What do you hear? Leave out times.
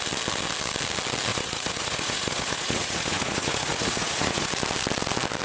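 MIG welding arc of a Multimig 265 welder running a bead on aluminium with aluminium wire at about 230–240 A: a steady, unbroken crackling hiss.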